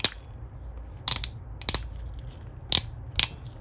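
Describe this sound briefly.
Small plastic Minion toy handled with gloved hands: irregular sharp clicks and taps of hard plastic parts.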